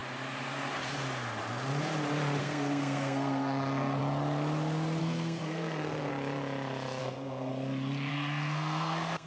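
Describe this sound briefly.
Rally cars at full attack on a special stage: engines revving hard, pitch climbing through upshifts and dropping off for braking.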